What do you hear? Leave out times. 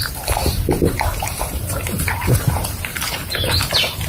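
English bulldog puppy eating minced raw food from a stainless steel bowl: faint, irregular wet chewing, smacking and licking.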